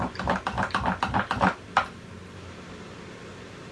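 A quick, uneven run of light clicks and taps, about seven a second, that stops about two seconds in, leaving faint room tone.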